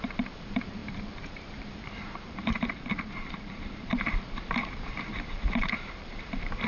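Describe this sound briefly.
Irregular scuffs, knocks and rustling of a climber scrambling over rock.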